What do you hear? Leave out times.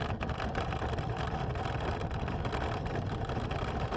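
Four-man bobsled running down an ice track at speed: its steel runners on the ice make a loud, steady rumble with many small knocks and rattles through it.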